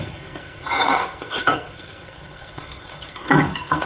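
A stainless steel saucepan and a metal spoon knock and clink against each other and against the bowl as cooked noodles are tipped out of the pot. There are a few separate clanks, and the sharpest comes about three and a half seconds in.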